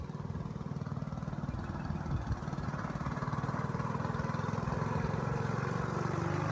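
Mini bike's small engine running with a fast, even pulse, growing steadily louder.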